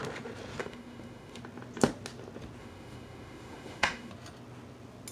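Clear plastic deli cups and lids being handled: a few sharp plastic clicks and taps, the loudest about one and a half and three and a half seconds in, with two more close together near the end.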